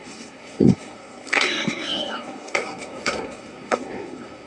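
A soft grass broom sweeping around a bamboo stool, giving a handful of sharp knocks and taps spread over a few seconds. The loudest knock comes about one and a half seconds in and is followed by a brief high squeak.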